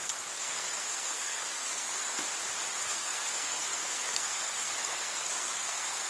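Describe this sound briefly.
Steady rain falling on leaves and flooded ground.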